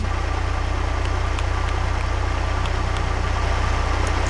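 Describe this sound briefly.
A truck engine idling steadily.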